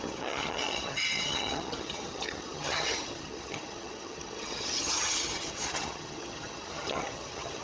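Chewy jjolmyeon noodles being slurped and chewed, with a few clinks of a metal fork against the dish; a sharp clink about seven seconds in.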